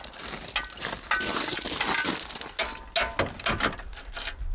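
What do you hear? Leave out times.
Irregular knocks, clunks and rattles of objects being handled.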